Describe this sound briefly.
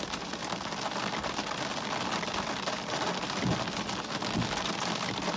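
Heavy rain falling steadily, a constant hiss.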